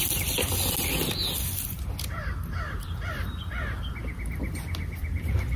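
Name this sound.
crow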